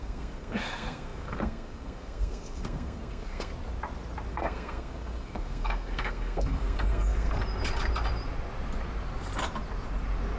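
Scattered light knocks and clanks from an aluminium ladder and a solar panel as someone climbs the ladder carrying the panel, with wind rumbling on the microphone, growing louder from about five seconds in.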